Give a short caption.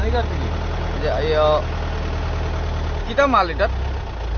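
A vehicle engine idling with a steady low rumble.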